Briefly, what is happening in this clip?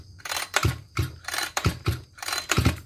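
Recoil pull starter of a Maruyama KC26 26 cc two-stroke brushcutter being drawn out.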